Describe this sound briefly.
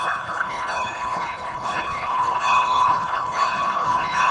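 Sound decoder in an HO scale model of an EMD SW8 diesel switcher, playing a steady diesel engine sound through a small speaker, thin with little bass.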